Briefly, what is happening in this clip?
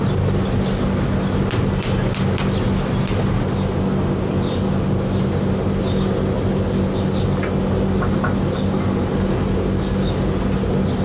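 Wood fire burning in a metal fire pan.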